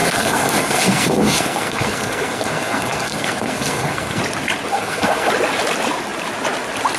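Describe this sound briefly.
Canoe being paddled: a few soft paddle strokes and faint water sounds.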